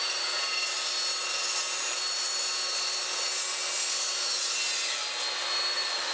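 Evolution S355CPSL 14-inch cold-cut metal chop saw, its carbide-tipped blade running and cutting through a thin-walled 1 x 1/16 inch rusty steel tube: a steady, loud grinding whine of saw teeth on metal with a thin high whistle that sags slightly near the end. The sound starts and stops abruptly.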